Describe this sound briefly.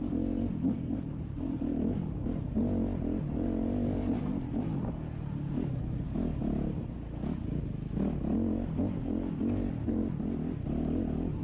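Yamaha YZ250F four-stroke single-cylinder dirt-bike engine revving up and dropping back again and again as it rides at low speed over rough ground, with clattering knocks throughout.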